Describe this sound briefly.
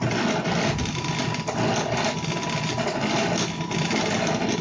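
Homemade 3D printer built from recycled inkjet printer parts running a test print: its salvaged motors whir and buzz continuously as the print head and bed move.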